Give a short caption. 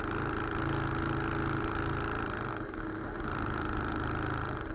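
Motorcycle engine running steadily while riding along a road.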